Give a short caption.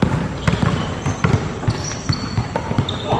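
Pickup basketball game: players' voices calling out to one another, with a basketball bouncing on the hard court in repeated knocks.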